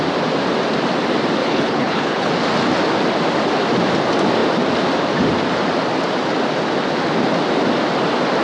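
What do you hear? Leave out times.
The Green River running fast at high water, a steady rushing wash of current and whitewater around a drift boat.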